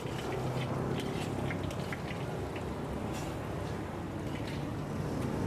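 Hot oil sizzling in a wok as an egg deep-fries crispy, with scattered small crackles and pops of spattering oil. A steady low hum runs underneath.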